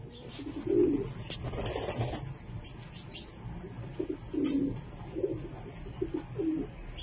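Pigeons cooing in short, low phrases, repeated several times, with a few sharp clicks and rustles in between.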